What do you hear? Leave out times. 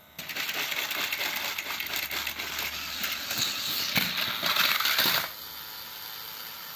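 Battery-powered plastic toy train engines running on plastic track: a steady whir of small motors and gears with dense plastic rattling and clicks.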